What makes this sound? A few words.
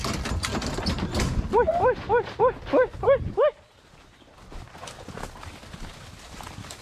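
dog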